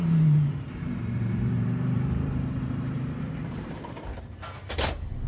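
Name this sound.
truck engine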